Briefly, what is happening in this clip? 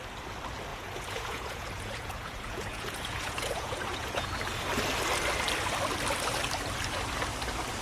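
Steady rush and splash of falling water from a pool's water-wall cascades.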